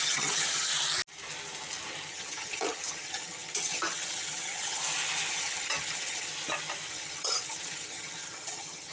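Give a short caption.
Chicken curry sizzling in a wok as it is stirred with a spatula.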